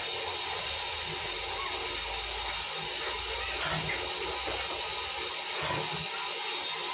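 Sugarcane bud-chip cutting machine running steadily with a low hum, and two sharp cutting strokes about two seconds apart, past the middle and near three-quarters through, as a cane is fed into the cutter head.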